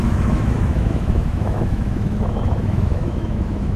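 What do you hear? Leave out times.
Scooter and car engines running in slow, close street traffic.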